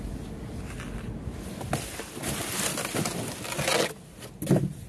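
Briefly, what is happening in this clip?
Rummaging through cardboard boxes and plastic wrap in a dumpster.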